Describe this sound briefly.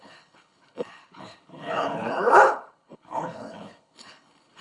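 Glen of Imaal Terriers barking in about five separate drawn-out bursts with pauses between, demanding their breakfast.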